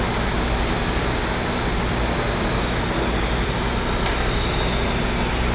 Chiayi Station, TRA, Chiayi City - Station hall
Construction noise, Message broadcasting station, The sound is very loud air conditioning, Sony PCM D50 + Soundman OKM II